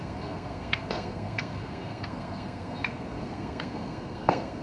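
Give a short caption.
Footsteps of ceremonial Army guards in metal-tapped dress shoes, clicking sharply and unevenly on a stone plaza over a steady outdoor hiss.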